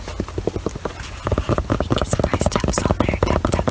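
Fingertips tapping and scratching fast on a black fabric baseball cap. The taps are scattered at first and become a rapid, even run of about ten a second from about one and a half seconds in.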